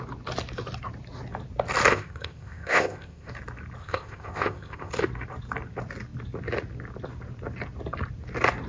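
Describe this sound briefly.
Basset hound crunching and chewing romaine lettuce leaves.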